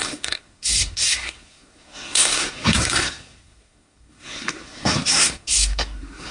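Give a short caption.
Aerosol can of black spray paint hissing in repeated short bursts, with pauses between them.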